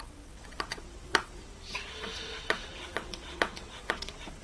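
Light, irregular clicks and ticks of a hex driver and small screws being tightened down into an RC car's carbon chassis, about a dozen scattered clicks.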